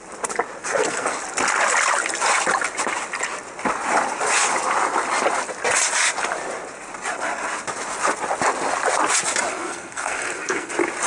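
Digging in wet, muddy soil: irregular squelches, scrapes and crunches as a shovel and gloved hands pull mud and debris apart, loudest about one and a half seconds in.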